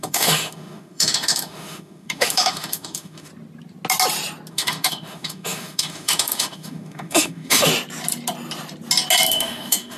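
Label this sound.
torque wrench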